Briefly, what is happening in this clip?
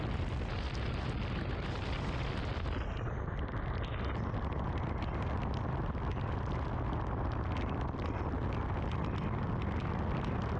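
Heavy wind buffeting on the microphone of a motorcycle riding at speed, a loud steady rush.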